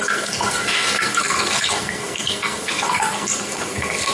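Tamari soy sauce pouring from a bottle into a stainless steel measuring cup, dripping and splashing in irregular spurts with short pitched gurgles.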